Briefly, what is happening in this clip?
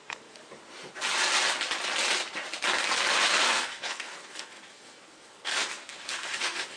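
Plastic wrapping crinkling as a laptop power adapter is pulled out of its bag.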